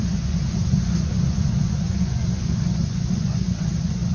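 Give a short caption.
Insects in the forest keep up a steady, high-pitched drone. Underneath is a low, shifting background with a few short low sounds, which may be faint distant voices.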